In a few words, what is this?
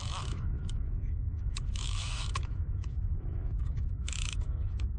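ratchet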